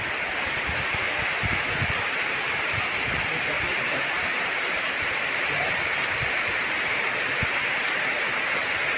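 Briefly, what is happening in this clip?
Heavy rain pouring steadily, a dense hiss.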